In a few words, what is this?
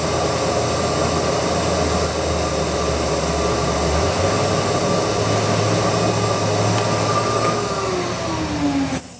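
shop vacuum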